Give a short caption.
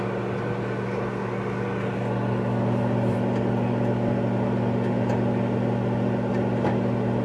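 GE Profile over-the-range microwave oven running.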